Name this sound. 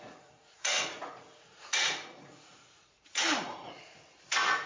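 hydraulic cylinder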